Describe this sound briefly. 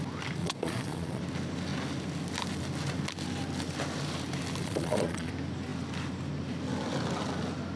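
Hands crumbling and pressing gritty concrete pieces in cement water in a plastic tub.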